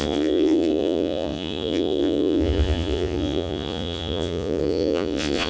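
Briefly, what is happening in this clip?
Several pigeons cooing continuously, low rolling coos overlapping one another, with a few faint clicks of fishing tackle being handled.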